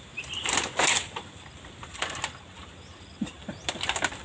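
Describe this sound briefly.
Irregular crunching and rustling of footsteps through dry leaf litter and undergrowth, in uneven clusters with quieter gaps between.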